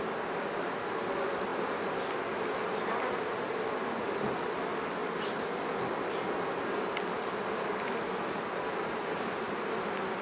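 Honeybees crowding an open brood comb close to the microphone, humming steadily. The colony is queenright: its marked queen is on this frame and laying.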